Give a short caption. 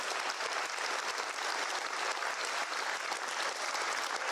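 Audience applauding, steady and dense clapping.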